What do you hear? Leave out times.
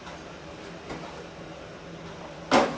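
Plastic cat toilet-training pan being handled and fitted into a toilet bowl.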